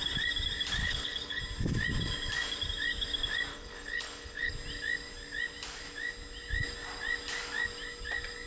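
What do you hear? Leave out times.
Night chorus of frogs and insects.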